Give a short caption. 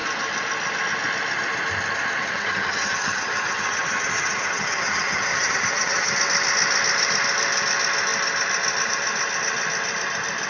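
HO scale model train running along the track: a steady mechanical whirr and rattle from the locomotive's motor and the cars' wheels.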